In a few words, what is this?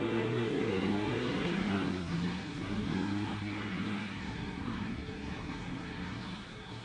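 4WD engine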